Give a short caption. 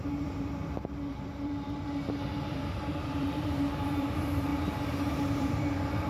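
Freight train passing.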